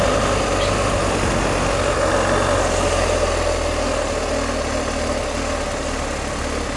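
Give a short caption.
BMW R1250 GS Adventure's boxer-twin engine running steadily.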